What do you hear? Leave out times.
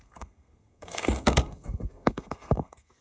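Shrink-wrapped plastic DVD case being handled and flipped over on a table: a series of sharp clicks and knocks from the case, with rustling and crinkling of the plastic wrap, coming in two bursts.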